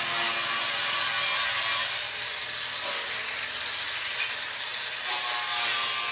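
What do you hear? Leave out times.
Electric angle grinder running with its disc against rusty sheet-steel microwave casing.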